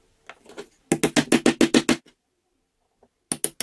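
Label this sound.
drill press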